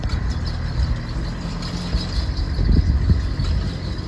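Small pickup truck's engine running at low speed as it pulls away, a steady low hum with a couple of low thuds about three seconds in.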